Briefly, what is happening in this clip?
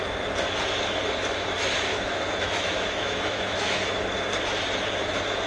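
Vintage Hot Wheels battery-powered booster stations running with a steady high-pitched whir.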